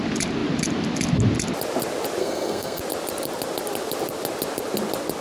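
A tapered roller wheel bearing being hand-packed with grease, slapped again and again into a palmful of grease: a series of short sticky clicks and smacks. They come faster, about four or five a second, in the second half.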